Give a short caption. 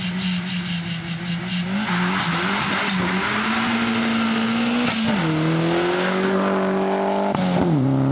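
Rally car engines revving hard as the cars accelerate past on a wet tarmac stage, pitch climbing through each gear and dropping back at every shift. Several passes of different cars are joined by abrupt cuts.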